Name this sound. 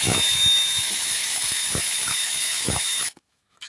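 power tool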